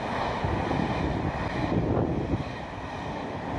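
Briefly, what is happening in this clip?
Rebuilt Bulleid West Country class steam locomotive 34046 Braunton running through at speed.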